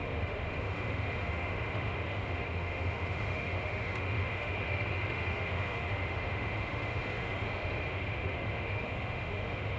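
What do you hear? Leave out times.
F-15E Strike Eagle's twin Pratt & Whitney F100 turbofans running steadily at taxi power: a high whine over a low rumble.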